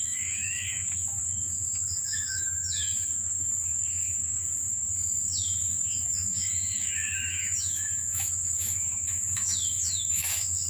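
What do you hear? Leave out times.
Small birds chirping all around in short, repeated falling calls, over a steady high-pitched insect drone.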